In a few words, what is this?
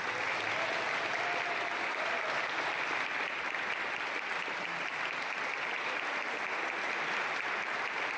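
audience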